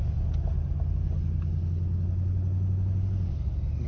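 Ford Torino's engine pulling steadily under load, heard from inside the cabin. About three and a half seconds in, its note drops as the C4 automatic transmission shifts up a gear during a shift test.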